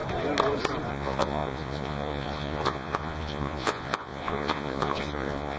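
Scattered, irregular sharp taps and clicks on an outdoor concrete paddleball court, over low voices and a steady outdoor background hum.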